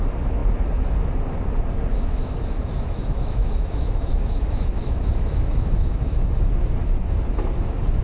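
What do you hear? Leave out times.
Steady low wind rumble on the microphone of a moving bicycle, with road noise underneath.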